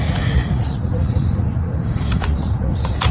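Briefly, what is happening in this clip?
Husqvarna 372 two-stroke chainsaw, fitted with a homemade exhaust pipe, idling low and steady.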